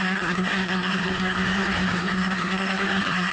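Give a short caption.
SK450 quadcopter's brushless motors and propellers buzzing, heard from a camera mounted on the frame. The pitch wavers as the motors speed up and slow down.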